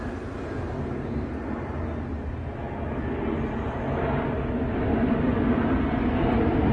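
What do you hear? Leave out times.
Air Canada Airbus A330 climbing out after take-off, its twin jet engines at climb power making a steady rumble.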